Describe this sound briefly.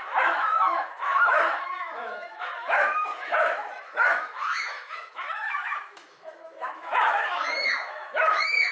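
Several dogs barking and yelping in rapid, continuous succession while attacking a snake.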